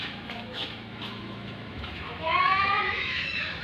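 A single drawn-out animal call with a rising, then falling pitch, starting about two and a half seconds in and lasting about a second, after a few faint knocks in the first second.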